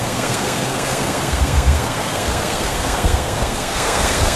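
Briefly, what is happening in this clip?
Small waves breaking and washing up over a seaweed-covered beach, with wind buffeting the microphone in a few low gusts.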